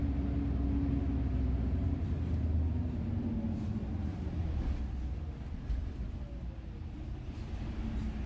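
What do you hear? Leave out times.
City bus interior: the bus's engine and road rumble running continuously.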